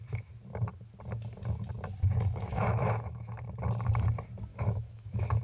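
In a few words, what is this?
footsteps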